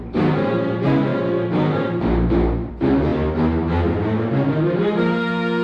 Im Konzert Saal der Zeche Carl. Der Klang des Basssaxophon Quartetts Deep Schrott bei einem Auftritt mit Applaus.
Inseide the concert hall of the venue Zeche Carl. The sound of the bass saxophone quartet Deep Schrott and applause.
Projekt - Stadtklang//: Hörorte - topographic field recordings and social ambiences
Essen, Germany, 10 May 2014